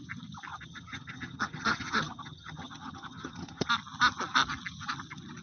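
A large flock of domestic ducks quacking and calling together: a dense chatter of short overlapping calls, louder about three and a half seconds in.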